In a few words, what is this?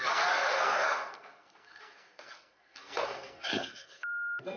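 paint bucket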